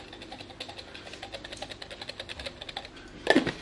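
Grated Parmesan being shaken from a plastic shaker container, a rapid, even run of small taps and rattles. There is one louder knock near the end.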